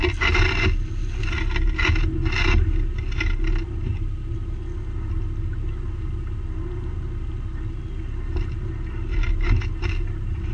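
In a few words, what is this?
boat engine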